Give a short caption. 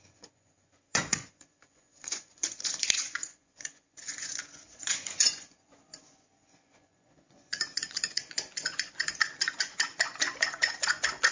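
Metal fork beating raw eggs on a china plate.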